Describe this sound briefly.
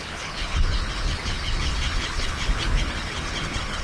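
Outdoor nature ambience with a steady hiss of running water.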